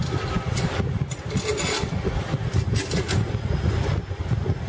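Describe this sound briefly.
A steady low rumble, with scattered light clicks and clinks of steel fittings and a wrench being handled on a stainless steel machine bowl.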